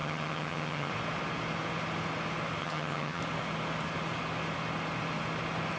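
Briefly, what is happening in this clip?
Flatbed tow truck's engine idling steadily, a constant low hum under a steady noise bed.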